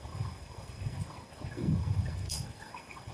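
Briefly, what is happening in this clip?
Gentle rain falling, with many small scattered drips.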